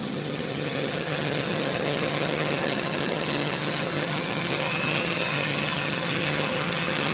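N scale model locomotives running on the layout, their Kato C30-7 chassis motors giving a steady whir along with wheel noise on the track, with a held hum throughout.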